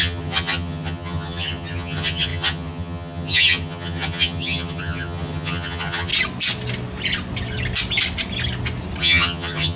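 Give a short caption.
A flock of budgerigars chattering and squawking: short, sharp calls come irregularly throughout, some louder and closer than others.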